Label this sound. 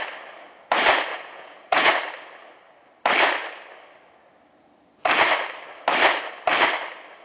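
gunshot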